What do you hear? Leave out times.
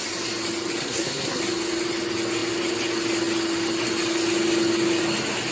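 Rotary tablet press and its conveyor line running: a steady machine drone with a constant motor hum and a hiss over it.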